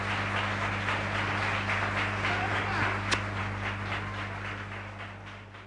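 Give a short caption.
Audience applauding over a steady low electrical hum.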